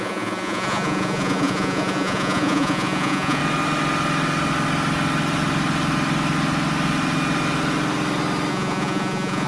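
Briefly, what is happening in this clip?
Ford 7.8L diesel engine of a 1988 Ford F800 running, heard close up at the open engine bay.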